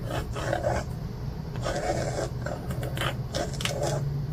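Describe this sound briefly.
Pilot G-Tec-C4 gel pen scratching across watercolor paper in many short, irregular strokes, faint throughout, as loose outlines are drawn over painted leaves.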